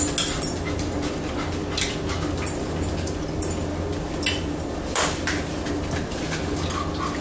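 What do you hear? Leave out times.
Eating sounds close to the microphone.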